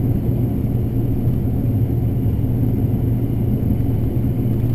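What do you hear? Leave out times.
Combine harvester running while shelling corn, a steady low drone of engine and threshing machinery heard from inside the cab.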